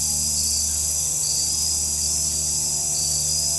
Stinging Nettle Trail, Ballwin, Missouri, USA - Stinging Nettle End
Out looking for pawpaws and made this recording from a bench at the end of the Stinging Nettle Trail before trail is washed out by the Meramec River to the east.